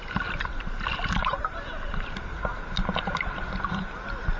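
Sea water sloshing and gurgling around a waterproof action camera at the surface, heard through its housing, with scattered sharp clicks and knocks, the loudest about one and a half seconds in and another near three seconds.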